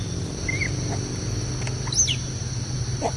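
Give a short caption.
Monkeys calling: scattered short squeaks and chirps.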